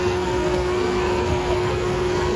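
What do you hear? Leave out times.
Steady machine hum with a constant droning tone. Faint voices can be heard in the background.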